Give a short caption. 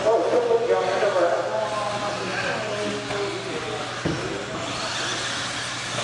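1/10-scale electric RC buggies with 17.5-turn brushless motors racing on a dirt track: a steady high hiss and whir.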